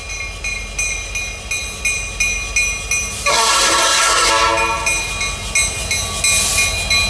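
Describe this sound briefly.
Diesel locomotive horn sounding two long blasts back to back.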